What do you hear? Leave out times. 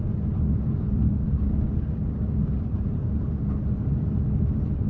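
Truck driving at a steady cruising speed, heard from inside the cab: a constant low engine drone with tyre and road noise.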